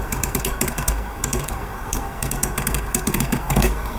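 Computer keyboard being typed on: a quick, irregular run of faint key clicks as a web address is typed out, with a brief pause about halfway.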